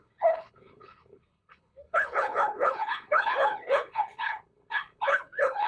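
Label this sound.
dog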